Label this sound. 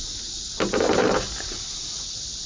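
drill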